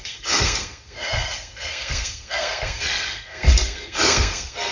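A woman breathing hard and fast in short puffs, about two breaths a second, while doing mountain climbers, with a few soft low thuds of her feet on the exercise mat near the end.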